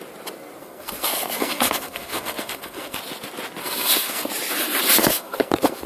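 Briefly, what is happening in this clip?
Crackling, rustling handling noise from a phone's microphone as the phone is moved about and rubs against a wool scarf and sweater.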